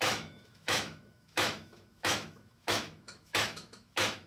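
Repeated hammer blows on a hardwood block held against a drill press chuck, driving its Morse taper arbor firmly up into the spindle. Seven sharp knocks, evenly spaced about two-thirds of a second apart.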